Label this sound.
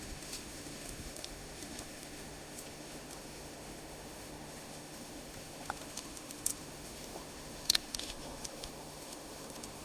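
clicks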